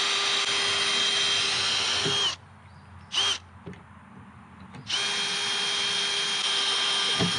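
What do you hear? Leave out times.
Cordless drill drilling out the rivets on an RV cargo door's hinge plate with a small steel bit.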